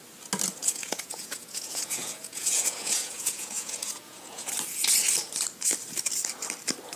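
Pokémon trading cards being handled and slid past one another in the hand, making dry rustling and flicking clicks. It starts about half a second in and is busiest in the second half.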